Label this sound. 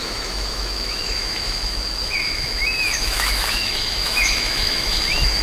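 forest ambience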